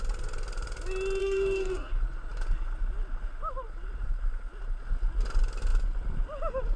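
105cc mini bike's small engine running at speed, heavily buffeted by wind on the microphone. A short steady tone sounds for about a second, about half a second in.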